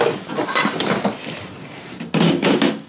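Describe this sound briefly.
Claw hammers being put down and knocked onto a folding table, with rummaging, in a series of knocks and clatters.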